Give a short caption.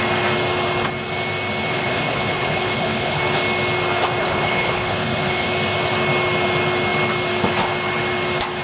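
Canister vacuum cleaner running steadily with a constant motor whine as its floor head is pushed back and forth over a thick-pile rug.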